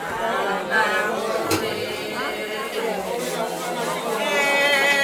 San Basilio Del Palenque, Bolivar, Colombia - Lumbalu Evaristo Marquez
Last night of the funeral ritual celebrated in San Basilio de Palenque.
Zoom H2n inner microphones
XY mode, head's level
15 July 2013